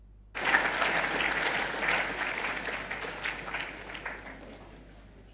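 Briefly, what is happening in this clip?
Audience applauding.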